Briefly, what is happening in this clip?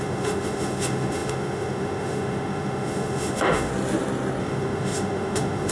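Steel scrapers chopping apple on the frozen steel plate of a rolled ice cream machine: sharp metal clanks at uneven intervals.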